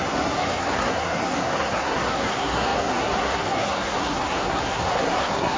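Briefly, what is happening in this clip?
Steady rushing of flowing water from a stream, holding an even level throughout.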